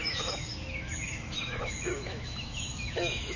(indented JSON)
{
  "title": "Taylor Creek Trail, Toronto, ON, Canada - Taylor Creek Frogs",
  "date": "2018-05-27 05:15:00",
  "description": "Recorded by a small swampy area on the opposite side of the recreational path next to Massey Creek in the Taylor Creek park system, in East York, Toronto, Ontario, Canada. This is an excerpt from a 75 minute recording of the dawn chorus on this date.",
  "latitude": "43.70",
  "longitude": "-79.31",
  "altitude": "105",
  "timezone": "America/Toronto"
}